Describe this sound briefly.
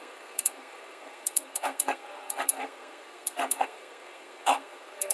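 Computer mouse clicking at irregular intervals, many of the clicks coming in quick pairs, over a faint steady hiss.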